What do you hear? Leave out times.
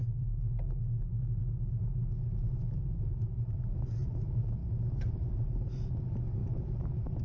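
Wind buffeting the microphone of a bike-mounted camera while riding, a steady low rumble.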